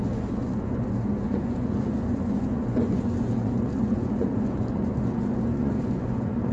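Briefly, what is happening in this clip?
Steady road noise inside a car's cabin at highway speed: a continuous low rumble of tyres and engine, with faint, irregular ticks over it.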